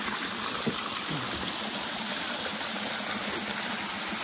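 Spring water pouring steadily out of a pipe spout and splashing onto rocks about seven feet below: a small artificial waterfall.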